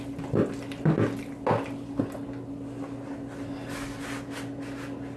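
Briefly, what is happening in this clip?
Spoon knocking and scraping against a plastic mixing bowl as thick macaroni and cheese is scooped and dropped into a disposable aluminium foil pan: a scattered handful of sharp knocks.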